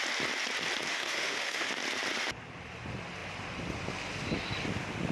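Heavy rain pouring down, a dense steady hiss. About two seconds in it cuts off abruptly, giving way to a lower rushing of wind on the microphone and floodwater churning along the side of a vehicle wading through it.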